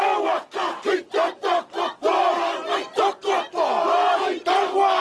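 A group of Maori men chanting a haka in unison: loud rhythmic shouted syllables, about three to four a second.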